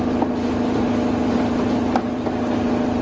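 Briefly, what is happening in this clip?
A steady machine hum at one constant pitch.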